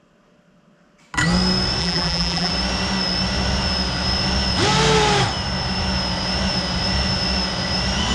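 FPV quadcopter's brushless motors spinning up suddenly about a second in, then idling with a steady whine while the drone sits armed on the floor. There is a short throttle blip about four and a half seconds in, and the pitch starts to climb at the very end.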